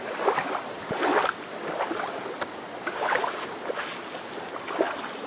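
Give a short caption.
Small waves lapping at the edge of a lake's sandy shore.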